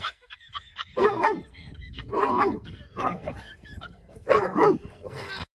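Dog barking: several short barks spaced about a second apart.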